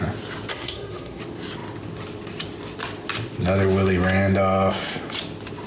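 Cardboard trading cards being flicked through one by one in the hands: a run of light, irregular clicks and soft rustling.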